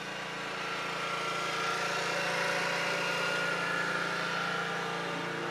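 A motor vehicle's engine passing by, its sound growing louder to a peak around the middle and easing off near the end.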